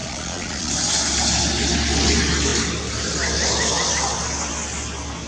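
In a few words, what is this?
rushing noise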